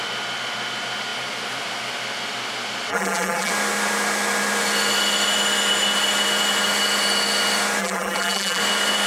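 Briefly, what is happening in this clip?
Belt grinder running with a forged steel axe head pressed against the belt, a steady grinding whir.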